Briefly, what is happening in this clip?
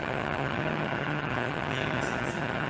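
Steady background noise with faint voices in it.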